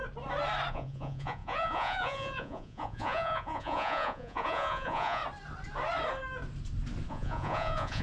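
Chickens clucking: short pitched calls, repeated in runs about once a second.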